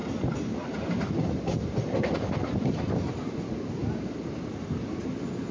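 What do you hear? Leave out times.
Running noise of the Chirimiri–Rewa Express passenger train heard from inside a moving coach: a steady rumble of wheels on the rails.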